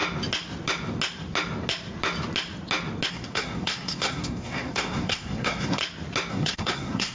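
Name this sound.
hammer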